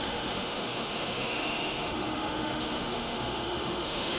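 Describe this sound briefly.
Belt grinder running on a 120-grit belt while a knife handle scale is pressed against it in repeated passes.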